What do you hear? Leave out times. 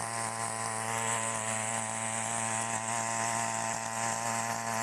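Mini power weeder's small petrol engine running steadily at working speed while its rotary tines till the soil.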